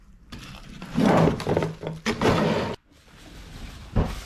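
Plastic bubble wrap rustling and crinkling in bursts as a pump is pulled out of its wrapping, with a short knock near the end.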